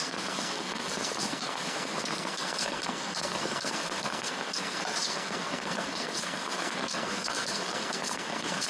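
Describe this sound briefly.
Rain pouring down: a steady hiss, with many separate drops tapping on a surface.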